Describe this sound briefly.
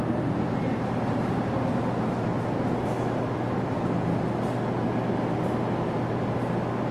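Steady mechanical rumble with a constant low hum underneath, unchanging throughout.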